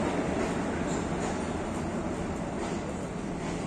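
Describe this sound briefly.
Passenger train rolling along a station platform, heard through an open coach door: a steady rumble of wheels on rail with a few faint clicks.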